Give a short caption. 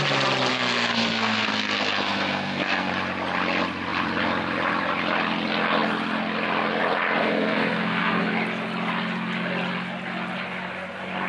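Engine of a P-51D Mustang, a Packard Merlin V-12, running in a flypast.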